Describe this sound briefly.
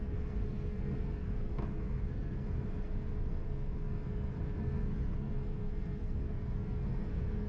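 Boeing 787-9 Dreamliner cabin noise: a steady low rumble with a constant hum above it, and a couple of faint clicks.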